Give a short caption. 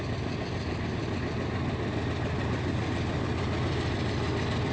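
A GE C36-7i diesel-electric freight locomotive's 16-cylinder diesel engine working as it pulls a freight train away. It grows steadily louder as it comes closer.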